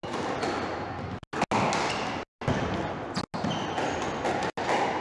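Squash rally: the ball being struck and hitting the walls while shoes squeak on the wooden court floor. The sound cuts out completely for brief moments several times.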